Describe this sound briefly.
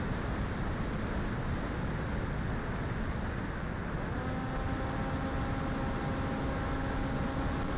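Electric motor and propeller of a 900 mm foam flying wing, heard from on board, running with a steady whine over constant wind rush.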